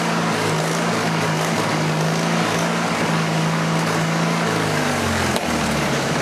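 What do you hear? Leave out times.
The engine of a Mighty Mite band sawmill running under load as its band saw rips a squared Alaska yellow cedar log lengthwise.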